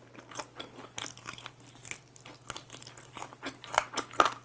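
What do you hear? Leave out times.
Close-miked biting and chewing of soy-glazed fried chicken wings: repeated irregular crunches of the crisp coating.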